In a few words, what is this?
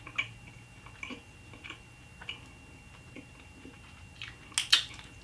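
candy wrapper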